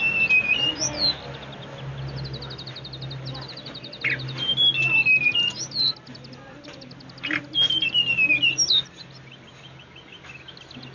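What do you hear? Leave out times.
Hill blue flycatcher singing.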